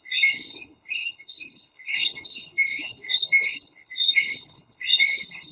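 Birds chirping: a continuous, busy run of short, high chirps with no break.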